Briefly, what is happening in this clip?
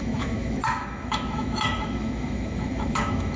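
Several sharp metal clinks with a short ring.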